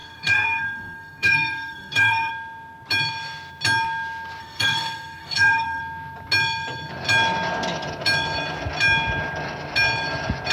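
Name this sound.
crossing bell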